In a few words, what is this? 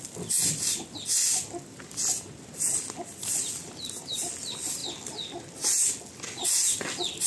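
scraping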